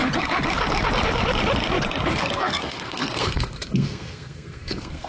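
Baitcasting reel cranked fast, a rapid, even mechanical clatter as a hooked fish is reeled in. About three and a half seconds in it stops with two sharp knocks, and after that it is quieter.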